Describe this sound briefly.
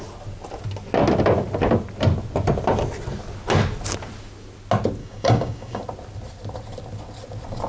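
Plastic front panel of a Hoover tumble dryer being fitted back onto the cabinet and pressed into place around the door opening: irregular knocks, clicks and rattles of plastic on plastic.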